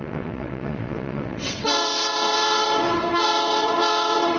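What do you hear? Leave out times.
Diesel locomotive air horn sounding a chord in long blasts as the train passes close by.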